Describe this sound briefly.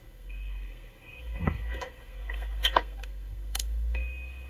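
Three short DTMF dual-tone beeps, the keypad command that sets a SvxLink radio node connecting to an EchoLink station.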